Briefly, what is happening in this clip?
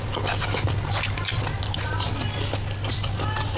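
Close-up eating sounds of cup ramen noodles: wet chewing and small mouth clicks.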